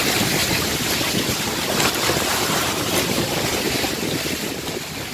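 Wind buffeting the microphone over small sea waves washing against a rock breakwater: a steady, even rush with no distinct events, slowly fading away toward the end.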